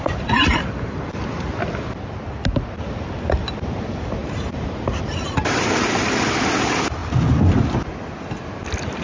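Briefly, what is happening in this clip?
Close-up food-preparation sounds on a thick wooden board.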